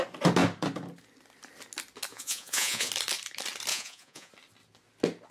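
A plastic blind-box capsule is handled and opened, with knocks and clicks from its hard shell. Then comes a burst of crinkling as the clear plastic bag inside is pulled out, and one sharp click near the end.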